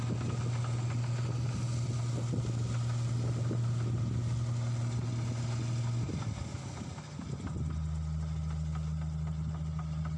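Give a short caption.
Rice combine harvester's diesel engine running steadily as the half-track machine drives along a dirt road.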